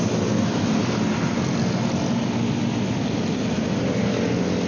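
A steady low mechanical drone of a running motor, unchanging throughout.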